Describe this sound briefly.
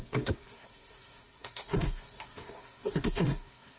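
Computer keyboard keys and mouse clicks in short irregular clusters of taps, over a faint low hum.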